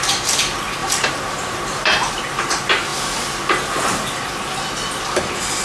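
Water dripping and plinking in a seawater aquarium: about a dozen irregular short clicks, the loudest about one and a half seconds in, over a steady faint hum and hiss.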